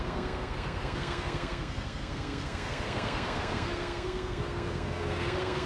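Surf washing onto a sandy beach, swelling three times, with wind buffeting the microphone as a low rumble underneath.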